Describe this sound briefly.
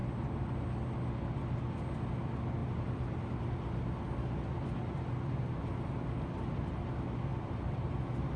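Scania L94 bus's engine and road noise droning steadily, heard from inside the Wright Solar single-deck saloon as the bus cruises along.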